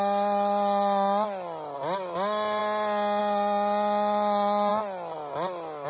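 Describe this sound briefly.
Ported big-bore Holtzfforma 372 two-stroke chainsaw cutting rounds off a log at full throttle. It opens with a rough, wavering sound.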